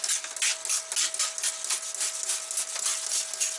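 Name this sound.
spray bottle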